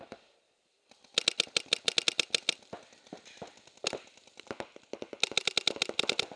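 Paintball markers firing rapid strings of shots, about ten a second, in several bursts with short pauses between. There is a brief lull about half a second in.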